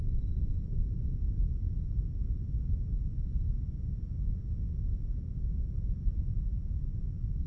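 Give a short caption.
Steady low rumble of a Falcon 9 rocket's first stage, its nine Merlin 1C engines firing during ascent.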